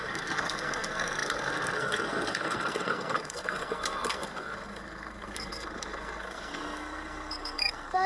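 A child's battery-powered ride-on toy motorbike driving over rough tarmac: a steady grinding whir with scattered clicks that stops about halfway through. Later come a few short high beeps and a brief voice near the end.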